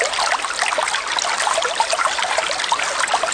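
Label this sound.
water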